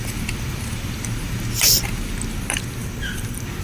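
Metal spoon stirring curry in a steel pot, with a few sharp clinks against the pot; the loudest comes about two seconds in.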